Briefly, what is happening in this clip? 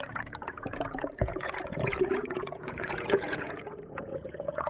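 Water gurgling and rushing around an underwater camera as a freediver moves, with scattered clicks.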